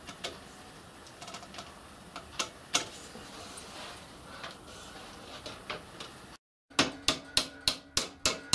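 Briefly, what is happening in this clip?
Scattered knocks and clinks of steel and tools being handled at a bench vise.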